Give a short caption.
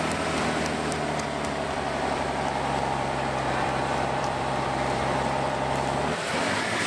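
Trial race truck's diesel engine working hard under load as the truck crawls over rough, steep ground, pouring black smoke.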